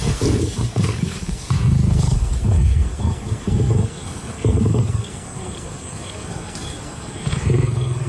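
Lions snarling and growling in a short scuffle over a carcass, as a male lion forces lionesses off their kill. The sound comes in several harsh bursts, with a quieter lull before a last snarl near the end.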